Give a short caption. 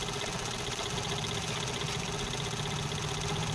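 A small motor running steadily, with a fast, even pulsing hum.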